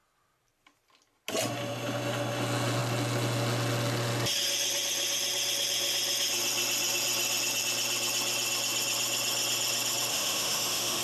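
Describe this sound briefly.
Drill press boring a deep hole lengthwise into a wooden blank with a long twist drill bit: a few clicks from the chuck first.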